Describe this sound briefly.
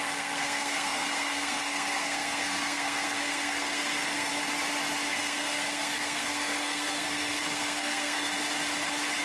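Electric blender running steadily, blending an Oreo milkshake of milk and biscuits.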